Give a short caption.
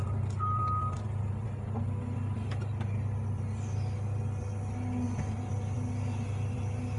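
Excavator's diesel engine running steadily while the bucket trims an earth slope.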